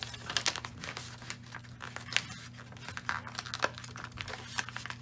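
A sheet of paper being folded and creased by hand on a tabletop, crinkling and rustling in irregular crackles as the corners of a paper airplane are pressed down.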